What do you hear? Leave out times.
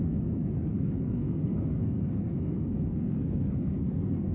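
Jet airliner's engine and airflow noise heard inside the passenger cabin: a loud, steady, deep rumble.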